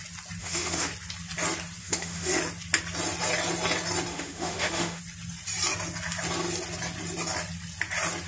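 Metal spatula stirring and scraping a spiced onion-tomato masala paste around a kadhai, with the paste and oil sizzling as it fries. The strokes come irregularly throughout.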